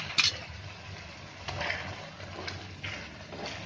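Thick tomato pizza sauce simmering in an iron pan, with scattered soft pops and crackles. A brief sharp sound comes about half a second in, and a spatula stirs the sauce near the end.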